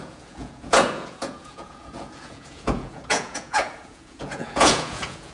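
Work on the old headliner and roof trim inside a 1965 Corvair's cabin: a string of irregular knocks, clacks and short scraping rustles as it is handled, the loudest about half a second in and about four and a half seconds in.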